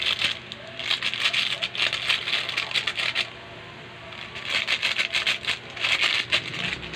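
Metal spatula scraping and clinking against a metal wok while stir-frying vegetables. It comes in several bursts of rapid scrapes with short pauses between, and the longest burst runs about two seconds.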